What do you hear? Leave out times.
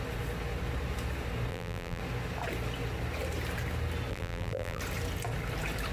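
Hot liquid soap base being poured from a steel bowl into a basin of liquid soap and scraped out with a spatula: faint trickling and dribbling.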